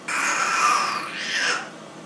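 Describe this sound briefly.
A baby's breathy, high-pitched laughing squeals in three bursts.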